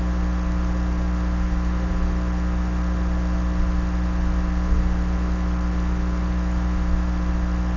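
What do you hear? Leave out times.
Steady electrical mains hum, a few fixed low tones over a faint hiss.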